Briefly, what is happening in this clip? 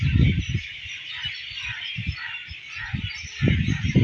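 Dense evening chorus of many small birds chirping without a break.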